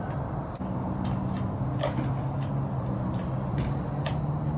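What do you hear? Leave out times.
Scattered light clicks and taps from handling the patio heater's pole and fittings during assembly.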